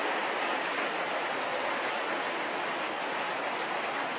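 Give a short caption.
Steady rushing hiss with no rhythm or pitch.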